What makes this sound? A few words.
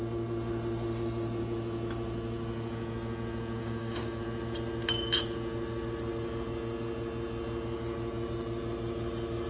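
espresso machine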